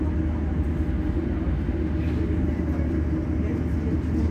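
Irizar ie tram electric bus standing at a stop, giving off a steady low hum with no engine note.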